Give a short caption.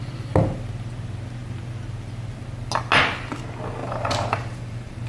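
Handling noise of an iPhone 7 display assembly and small repair tools on a work mat.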